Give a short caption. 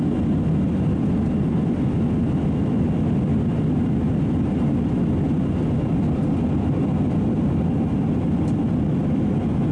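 Steady low cabin drone inside an Airbus A320-232 in flight: its IAE V2500 turbofan engines and the airflow along the fuselage, heard from a window seat.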